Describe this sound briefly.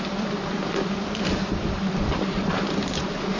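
A swarm of giant honeybees buzzing as a steady, even hum, with a few short sharp taps scattered through it.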